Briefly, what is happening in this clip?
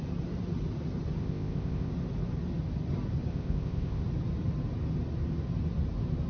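Automatic tunnel car wash running, heard from inside the car's cabin: a steady low rumble of machinery and water on the body.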